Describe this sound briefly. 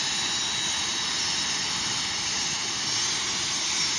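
TS-11 Iskra's single turbojet engine running steadily on a ground test: a constant jet rush with a high-pitched whine riding over it.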